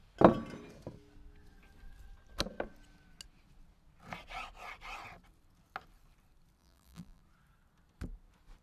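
Knife cutting raw beef liver on a wooden cutting board: a rasping scrape of the blade through the meat and several sharp taps of the knife on the board. About half a second in, a loud knock with a short ringing, the loudest sound.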